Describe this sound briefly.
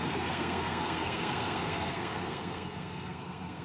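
Rice combine harvester's engine and machinery running steadily.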